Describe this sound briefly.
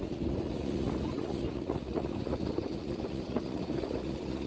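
Small passenger boat's engine running steadily at cruising speed, a constant drone, with the rush of water and spray along the hull.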